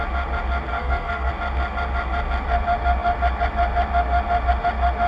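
Steady whine of the tug's drive motor over a low rumble. About halfway through, the whine starts pulsing at a steady rate of roughly three to four beats a second.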